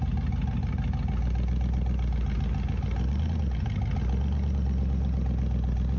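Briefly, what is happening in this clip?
Off-road rock crawler's engine running at low revs, rising and falling in pitch as the throttle is worked.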